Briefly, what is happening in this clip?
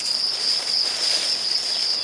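Insects chirping in a steady high trill.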